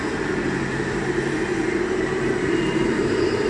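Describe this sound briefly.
Steady whirring of radio-controlled scale construction models.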